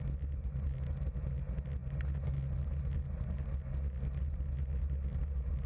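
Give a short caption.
Steady low rumble of wind and road noise on a bicycle-mounted camera's microphone while riding at about 37–39 km/h.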